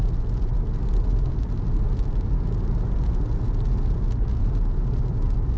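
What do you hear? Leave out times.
Car driving on a wet road.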